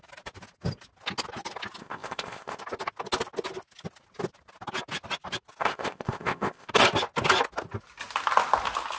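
Irregular clicks, clinks and scrapes of hand tools and metal parts being handled, with a louder cluster about six and a half seconds in and a denser rustling, scraping stretch near the end.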